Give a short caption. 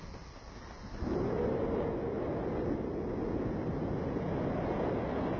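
A vehicle engine running under heavy rumbling noise.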